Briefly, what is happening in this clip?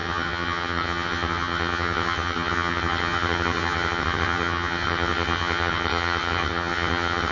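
Motorcycle cruising steadily: a low engine drone under constant wind rush buffeting the microphone.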